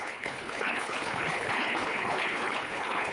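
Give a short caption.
Audience applauding.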